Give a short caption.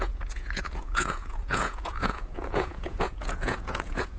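Crunching and chewing of crispy guoba squares, the fried rice-crust snack, close to the microphone. A dense, continuous run of sharp crackling crunches as bite after bite is taken and chewed.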